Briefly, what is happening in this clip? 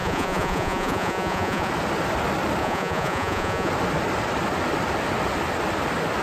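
Shallow river water rushing steadily over a broad bed of smooth bedrock: a natural water slide, heard as an even, unbroken rush.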